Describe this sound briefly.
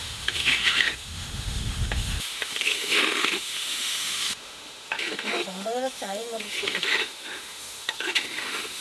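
Chunks of potato and raw jackfruit tipped into hot, fried spice paste in a clay pot and stirred with a metal spatula.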